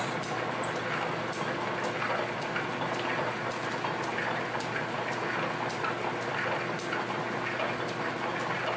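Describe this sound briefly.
Old Camelback drill press running steadily with a Jarvis tapping head, driving a tap to thread bolt holes in a steam-chest plate. The motor hums evenly throughout.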